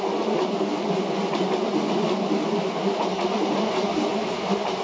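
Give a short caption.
Electric commuter train running close past as it pulls into the station, its wheels clicking over rail joints with a faint squeal as it brakes.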